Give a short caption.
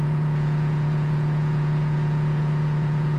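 Belt-driven circular sawmill running steadily: a loud, unchanging machine drone with a strong deep hum from the power unit and drive turning the big blade.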